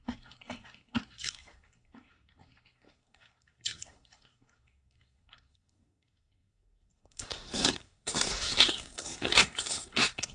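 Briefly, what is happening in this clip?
Close-miked eating sounds of someone chewing leafy greens and enoki mushrooms from spicy malatang broth. It begins with soft, sparse chewing.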